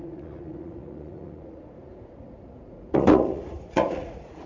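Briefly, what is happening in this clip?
A steel wrench clanking against galvanized sheet steel.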